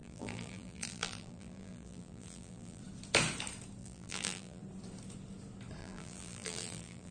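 Dried cow-dung crust being broken and picked off a cloth-wrapped bundle by hand: a few irregular crumbly crunches and scrapes, the loudest about three seconds in.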